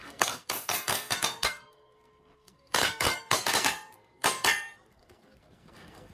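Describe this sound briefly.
Two shooters' guns firing in rapid strings at steel targets, the hits ringing with a metallic clang after many shots.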